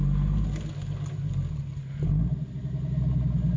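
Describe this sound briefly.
Toyota Land Cruiser 80 Series engine working hard as the 4x4 crawls up rock ledges, revving up and down over and over as the driver feeds throttle over each step.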